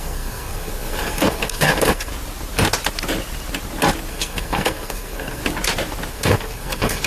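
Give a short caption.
Wire strippers clicking and snapping as insulation is stripped off the ends of electrical wires.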